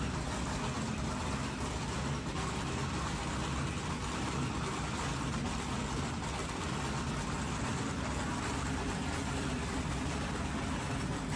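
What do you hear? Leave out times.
High-performance offshore race boat's engines idling, a steady low rumble.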